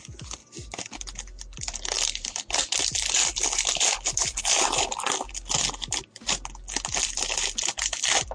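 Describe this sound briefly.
A foil trading-card pack (Panini Elite Extra Edition) being torn open and crinkled by hand.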